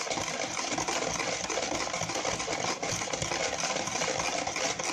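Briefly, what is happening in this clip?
Wire hand whisk beating batter in a plastic bowl: a fast, steady clatter of the wires against the bowl.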